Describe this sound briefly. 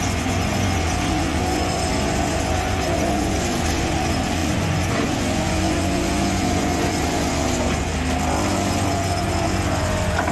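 Excavator-mounted vibratory pile hammer running on the excavator's diesel engine and hydraulics, vibrating a steel sheet pile down into the ground with a steady loud hum.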